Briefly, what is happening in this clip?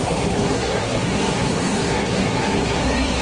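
Indian Railways double-decker express passing through the station at speed.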